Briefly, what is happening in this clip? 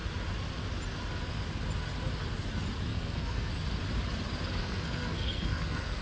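Steady low rumble of motor vehicle engines running.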